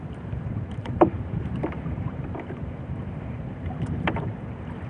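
Wind buffeting the microphone with a steady low rumble in a small boat on open water, broken by a few sharp knocks and taps, the loudest a little over a second in.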